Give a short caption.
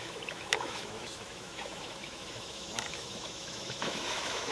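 Lake water sloshing and lapping, with two sharp clicks.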